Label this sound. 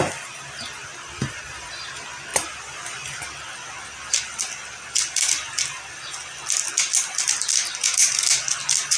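puzzle cube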